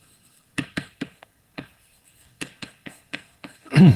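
Chalk writing on a blackboard: a scattered series of faint, short taps and clicks as the chalk strikes and strokes the board. Right at the end comes a brief, louder voice sound that falls in pitch.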